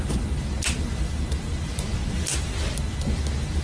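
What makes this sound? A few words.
clicks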